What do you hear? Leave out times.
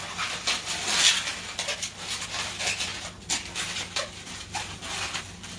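Latex 260 modelling balloons rubbing and squeaking against each other and the hands as they are tied and twisted, in short irregular bursts.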